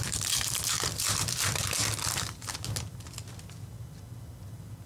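Trading-card pack wrapper being torn open and crinkled for about two and a half seconds, a dense run of crackles, then a few faint ticks as the cards are handled.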